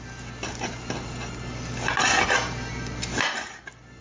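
Chef's knife slicing raw chicken breast on a glass cutting board, the blade scraping and tapping against the glass, with one sharp loud click near the end.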